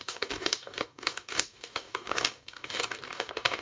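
Plastic snack-chip bag crinkling as it is handled and pinched at its top edge, a steady run of irregular small crackles.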